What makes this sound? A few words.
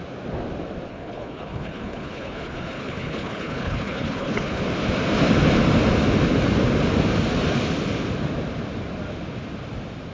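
ocean waves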